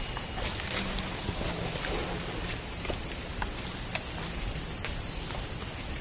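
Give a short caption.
Steady rainforest insect chorus: two continuous high-pitched drones that hold unchanged throughout, with a few faint scattered ticks and rustles.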